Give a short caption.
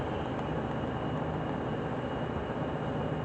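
Scania 164L 580's V8 diesel running steadily on a downhill run, heard from inside the cab: an even engine drone with a steady whine over it.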